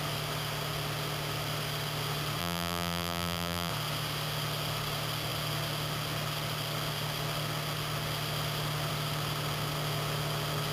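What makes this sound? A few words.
motorcycle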